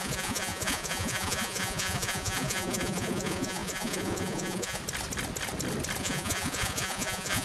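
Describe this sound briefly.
Sendling single-cylinder stationary engine running steadily with an even, rapid mechanical beat.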